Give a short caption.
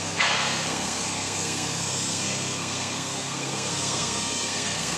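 Workshop clatter at an idle slitting rewinder: knocks and rattles of paper cores and a roll shaft being handled over a steady background hum.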